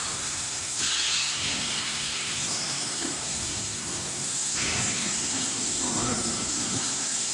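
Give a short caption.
Steady hiss of running workshop machinery, with a few brief clatters and scrapes of thin metal sheets being handled.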